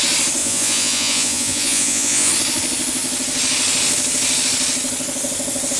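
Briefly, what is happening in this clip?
Air spray gun hissing in short, repeated bursts as it sprays a textured grey coating onto a loudspeaker box, over a steady low hum.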